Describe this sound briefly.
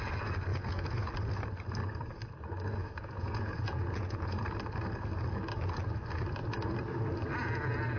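Bicycle riding noise picked up by a bike-mounted camera: a steady low drone with frequent sharp clicks and rattles as the bike bumps over rough grass.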